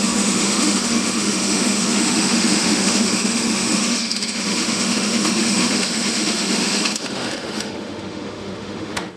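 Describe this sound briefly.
Bench drill press running with its bit cutting through a hardened handsaw blade that was spot-annealed with a MIG weld: a steady hum with a high whine.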